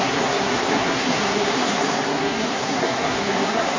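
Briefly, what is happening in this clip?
Steady whirring hum of kitchen machinery, with a few low tones held throughout.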